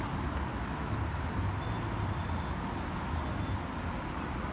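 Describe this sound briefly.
Steady road traffic noise from passing vehicles, with a low rumble.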